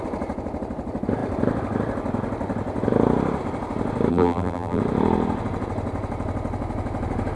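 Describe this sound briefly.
Motorcycle engine running steadily, heard from on board the bike.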